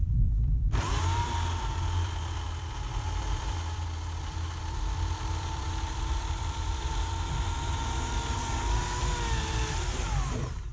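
Bauer 16-inch 14.5-amp electric chainsaw starting suddenly about half a second in, its motor and chain whining steadily as it cuts through a tree limb. The whine sags a little under load and then drops in pitch and stops near the end.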